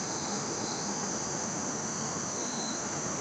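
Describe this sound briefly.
Steady high-pitched insect chorus, a continuous trill of the kind crickets make in autumn grass, with a few brief fainter notes.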